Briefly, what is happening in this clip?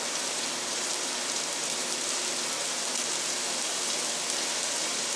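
Floured thin chicken breast cutlets sizzling steadily in melted butter and olive oil in a stainless steel skillet, with scattered light ticks.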